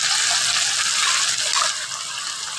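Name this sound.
frying meat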